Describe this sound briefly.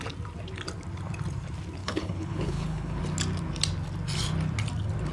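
Close-miked eating sounds: wet lip smacks, clicks and chewing as roast chicken is eaten by hand, over a low steady hum.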